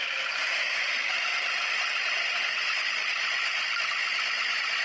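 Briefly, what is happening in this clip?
New Holland 480 tractor's diesel engine running steadily with a clattering rattle.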